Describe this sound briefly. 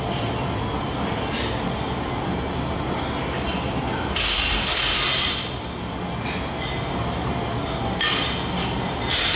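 Barbells loaded with rubber bumper plates clanking and rattling as they are lifted, dropped and set down on the gym floor, several times over a steady background of gym noise.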